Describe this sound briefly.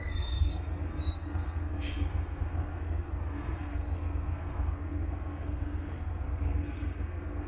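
Amtrak Superliner passenger train standing at a station platform with its locomotives idling: a steady low rumble under a constant hum.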